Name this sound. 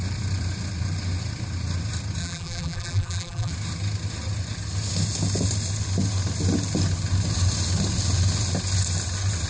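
dump truck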